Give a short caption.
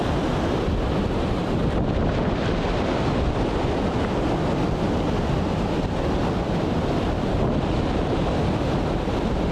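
Wind buffeting the microphone: a steady, loud low rumble that stays even throughout.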